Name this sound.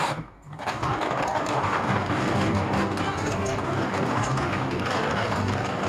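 toy truck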